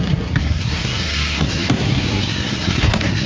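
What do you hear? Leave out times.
Aerial fireworks shells bursting.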